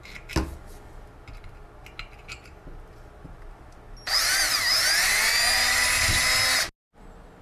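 Cordless drill with a small bit spinning up and running for about two and a half seconds as it drills a hole through a thin-walled model-rocket body tube; it cuts off suddenly near the end. A single knock sounds before it, under half a second in.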